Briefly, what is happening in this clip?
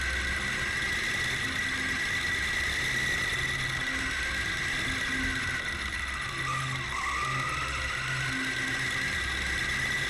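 Electric motor and gear drivetrain of a small autonomous RC car whining as it drives, heard from a camera mounted on the car.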